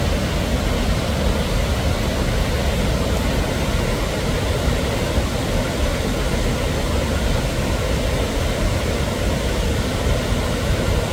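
Steady rush of water from a forest stream and a tiered waterfall cascade, cutting off abruptly just before the end.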